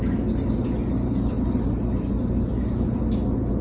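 Steady low machine hum at a constant pitch, unchanging throughout.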